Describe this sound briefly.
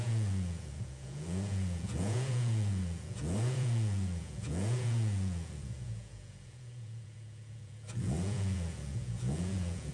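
Mazda MX-5's four-cylinder engine idling steadily.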